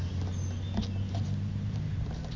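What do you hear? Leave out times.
Soft clicks and rubbing of fingers working duct seal putty close to the microphone.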